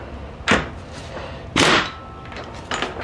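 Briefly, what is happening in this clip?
Air impact wrench giving several short bursts to break loose the damper cartridge on a motorcycle front fork through a fork-cap socket.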